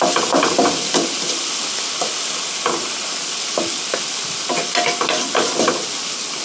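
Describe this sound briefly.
Tomatoes, onion and sliced cheese sizzling gently in a frying pan on residual heat, with the gas just turned off.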